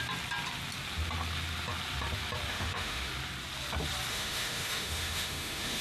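Prawns, squid and pork sizzling in a nonstick frying pan as a stir-fry is tossed with chopsticks: a steady frying hiss broken by many sharp clicks of the chopsticks and food against the pan.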